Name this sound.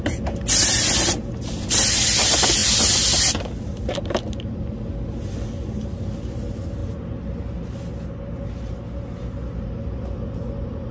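mallet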